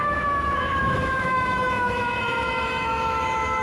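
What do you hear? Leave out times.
Fire apparatus siren, a mechanical wind-up siren of the kind FDNY rigs carry, sounding in long slow wails.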